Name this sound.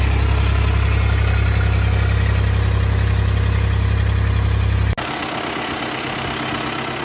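vehicle engine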